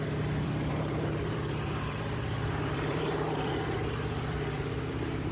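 Boeing Stearman biplane's radial engine droning steadily overhead as it flies past, a low, pulsing hum. Crickets trill in a steady high tone underneath.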